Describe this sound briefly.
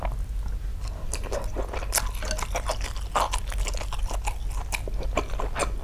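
Close-up chewing of a mouthful of bún chả cá (rice noodles, salmon fish cake and raw greens), a continuous run of small wet crunches and mouth clicks.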